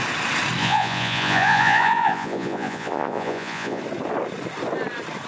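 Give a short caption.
Men talking over a small bulldozer's running diesel engine in the open.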